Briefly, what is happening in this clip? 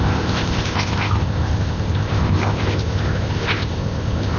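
Komatsu bulldozer's diesel engine running steadily under a constant crackling hiss with scattered clicks, as it works through trash.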